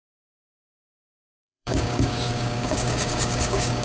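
Total silence at first, then, a little under two seconds in, faint rubbing and a few light taps of a small ink applicator dabbed along the edges of a paper die-cut bird.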